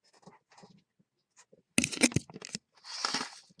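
A fabric tote with a canvas lining being handled and laid out: a few faint rustles, then a loud crinkling and crunching about two seconds in, and a softer sliding swish of cloth just after.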